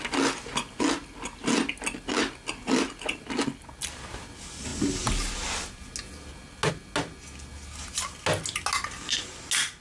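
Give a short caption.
Close-miked chewing: wet, smacking mouth sounds and crunching bites of someone eating sticky rice and green papaya salad by hand.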